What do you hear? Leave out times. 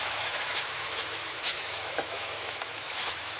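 Steady hissing background noise with a faint low hum, broken by scattered sharp clicks and knocks as a car's driver door is handled and someone leans into the seat.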